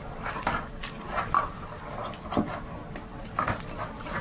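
A hand squeezing and kneading a stiff, sticky cornflour-and-water paste in a steel bowl, making a few soft, irregular squelches. The cornflour stiffens as water is worked into it.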